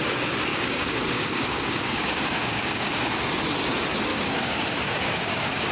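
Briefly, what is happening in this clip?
Waterfall and stream water rushing over rocks.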